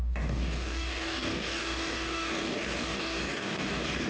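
Electric hand mixer switched on about half a second in and then running steadily, its beaters whirring through a thin pancake-like batter of flour, milk and eggs.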